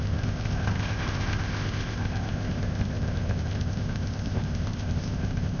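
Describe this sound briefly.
Motorcycle engine running steadily at low speed, a constant low drone with road noise and no change in pace.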